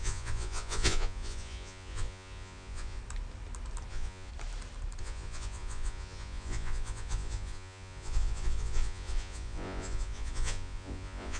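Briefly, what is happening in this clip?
Computer keyboard typing: irregular runs of keystroke clicks with short pauses between them, over a low steady hum.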